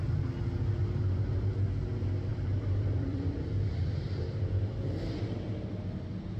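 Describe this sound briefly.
Road traffic: car engines running as vehicles drive past.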